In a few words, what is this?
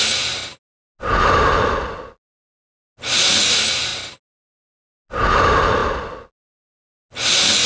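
breathing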